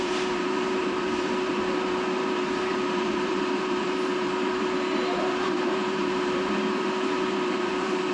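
HP LaserJet Pro MFP M428dw laser printer running steadily as it starts up after being switched on: a constant hum with one low steady tone and a hiss above it.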